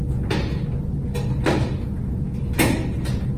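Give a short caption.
Irregular clicks, taps and light knocks of hands working parts and wiring inside a sheet-metal fluorescent troffer housing, fitting a motion sensor, over a steady low hum.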